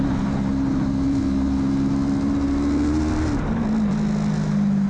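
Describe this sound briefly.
Yamaha R3 sport bike's parallel-twin engine running hard on a fast track lap, heard from an onboard camera with wind rushing past.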